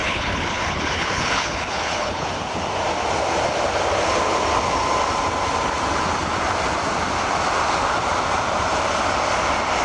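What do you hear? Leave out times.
Airbus A319-111's twin CFM56 turbofan engines running as the airliner taxis past, growing steadily louder as it approaches.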